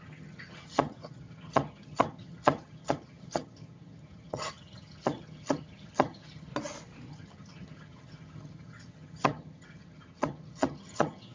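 Cleaver chopping tomatoes on a plastic cutting board: sharp knocks in three runs of quick strikes, about two or three a second, with a pause of a couple of seconds before the last run. A steady low hum sits beneath.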